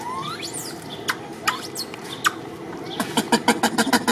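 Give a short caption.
Baby long-tailed macaque giving short whimpering coo calls, each rising and falling or sliding upward.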